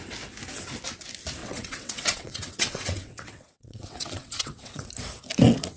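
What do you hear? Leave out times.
Close rustling and scuffling as a Shar-Pei puppy scrambles about and is handled on a person's lap, fur and clothing rubbing near the microphone.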